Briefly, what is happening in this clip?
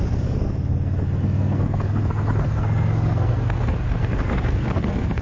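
2008 Victory Vision's V-twin engine running as the motorcycle is ridden, under heavy wind buffeting on a helmet-mounted camera's microphone.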